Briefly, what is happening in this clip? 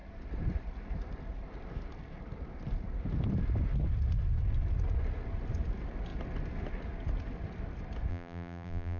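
Wind noise on the microphone and road noise from a bicycle being ridden, steady and noisy.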